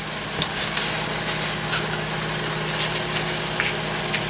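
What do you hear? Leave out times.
Steady low hum of a kitchen appliance, with scattered light clicks of plastic measuring spoons on a ring being handled.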